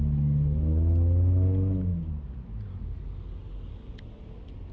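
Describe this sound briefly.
Car engine pulling away.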